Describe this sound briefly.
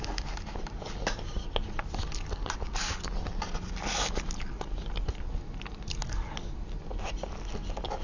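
Close-miked chewing and mouth sounds of a person eating layered chocolate crepe cake, with many scattered sharp clicks and smacks.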